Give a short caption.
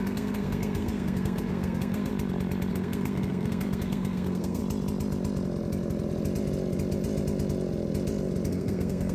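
Brand-new Neo-Tec NS872i, a 72cc two-stroke chainsaw, idling steadily on its first run.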